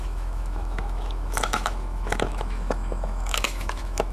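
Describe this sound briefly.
Golden retriever chewing a hard, dried pig ear: irregular sharp cracks and crunches as its teeth bite into the ear.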